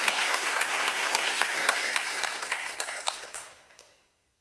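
Audience applauding, the clapping tapering off and stopping about four seconds in.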